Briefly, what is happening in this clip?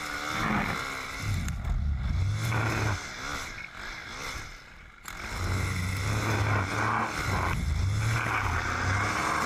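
Stihl FS 130 brushcutter's 4-MIX engine running at cutting speed while mowing grass, the revs rising and falling as the throttle is worked.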